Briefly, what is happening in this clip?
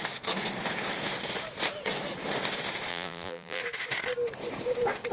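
Irregular crackling and rustling with many small clicks from a crayfish boil, as boiled crayfish and corn are scooped out and handled.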